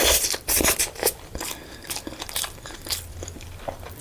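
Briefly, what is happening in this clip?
Mouth sounds of eating spicy instant noodles with macaroni by hand: irregular slurps, chewing and lip smacks.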